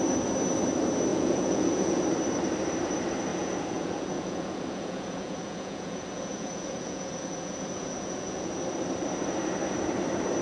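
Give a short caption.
Christ rollover car wash gantry working over the car, heard from inside the cabin: a steady rush of water spray and machinery with a thin high whine.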